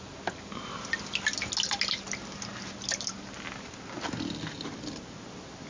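Scattered small clicks and drip-like taps from metal feeding tongs, a thawed feeder rat and plastic snake tubs being handled. The taps are densest about one to two seconds in, over a faint steady hum in the first half.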